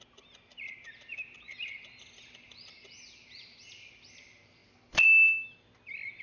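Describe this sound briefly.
Birds chirping and singing in repeated trilling phrases.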